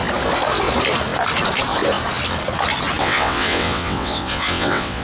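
Kayak paddle splashing and water dripping and lapping around the hull, a string of irregular small splashes and drips. The sound cuts off abruptly near the end.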